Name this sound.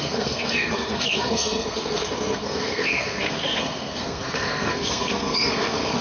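bird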